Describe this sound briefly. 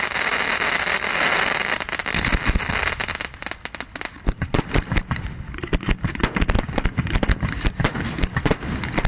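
Aerial fireworks display.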